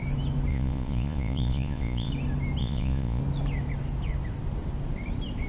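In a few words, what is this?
bird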